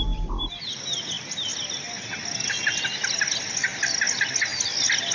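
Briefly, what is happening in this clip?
Natal spurfowl (Natal francolin) calling.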